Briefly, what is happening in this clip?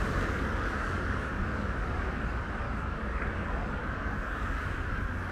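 Wind buffeting the microphone outdoors, a steady uneven rumble under a continuous rushing noise.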